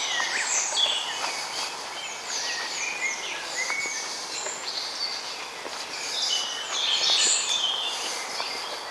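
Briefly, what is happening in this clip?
Several songbirds singing at once, a dense mix of overlapping high chirps, trills and warbling phrases with no break, over a faint steady hiss.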